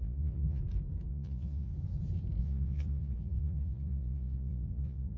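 Steady low road and engine rumble heard inside the cabin of a moving car.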